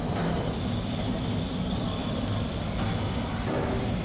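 Handheld gas torch on a canister running with a steady roaring flame, then a sudden loud whoosh near the end as a large burst of flame flares up.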